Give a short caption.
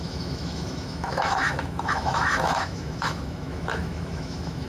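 A metal spoon stirring thick char siu marinade in a bowl, scraping and clinking against the bowl's sides as the sugar is mixed in to dissolve.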